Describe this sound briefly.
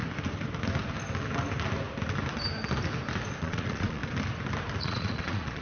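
Basketballs bouncing on a gym court in an irregular stream of knocks, with frequent short, high-pitched sneaker squeaks.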